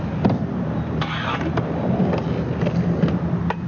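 Skateboard wheels rolling on a vert ramp, a steady low rumble, with several sharp clacks of the board hitting the ramp and coping.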